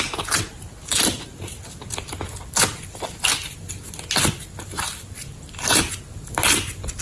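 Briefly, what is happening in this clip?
Hands squeezing and twisting soft clay in a clear plastic piping bag and pressing slime.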